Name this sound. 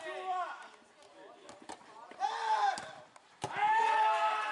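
football match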